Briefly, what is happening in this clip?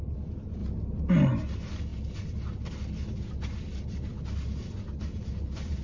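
Steady low hum inside a parked car's cabin, with paper napkins rustling and crinkling as hands are wiped.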